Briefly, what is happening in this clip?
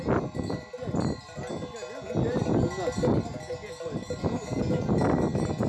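Bells on a grazing flock of sheep clinking and ringing irregularly, over a low rushing noise that swells and fades.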